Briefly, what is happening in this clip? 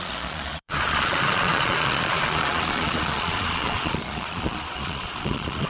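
Car sounds: over a low engine hum.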